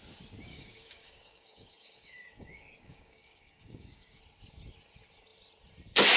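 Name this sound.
gunshot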